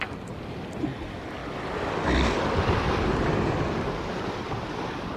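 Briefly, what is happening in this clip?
Wind buffeting the microphone over the wash of the sea against the rocks.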